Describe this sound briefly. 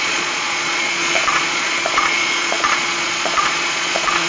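Small electric motor spinning the cutting disc of a homemade miniature saw, a steady whine, as it cuts through thin sticks of wood.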